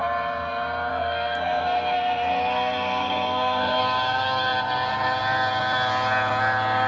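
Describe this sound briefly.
Snowmobile engine held at high revs as the sled skims across open river water, a steady high engine note that grows louder as it approaches.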